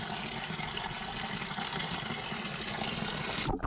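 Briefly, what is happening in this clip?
Shallow creek water trickling and running over rocks, a steady hiss.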